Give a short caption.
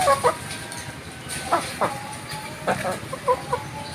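Free-range ayam kampung (Indonesian village) chickens clucking: short clucks scattered through.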